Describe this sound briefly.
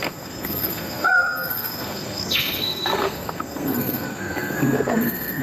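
Male Twelve-wired Bird-of-Paradise giving its courtship call.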